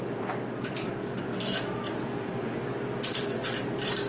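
A few light metallic clicks and clinks as main bearing cap bolts are set into the caps of an LS engine block, most of them near the end, over a steady low hum.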